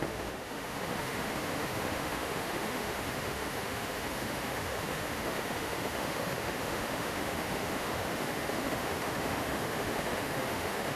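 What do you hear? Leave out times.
Rain falling with a few separate drops standing out.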